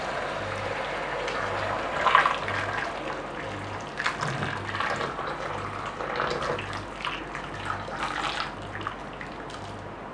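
Hot water poured in a steady stream into a pot of browned chicken, splashing unevenly as the pot fills; the sound thins out near the end.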